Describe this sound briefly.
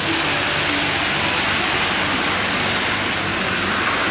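HO-scale model trains running on the layout.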